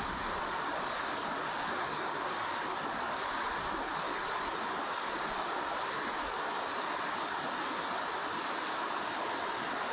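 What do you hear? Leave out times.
Rushing water of a shallow, rocky trout brook running close by, a steady unbroken hiss of current.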